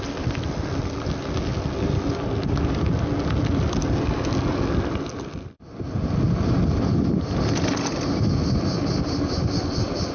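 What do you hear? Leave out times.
Wind buffeting the microphone and tyre rumble from a mountain bike rolling along a country road.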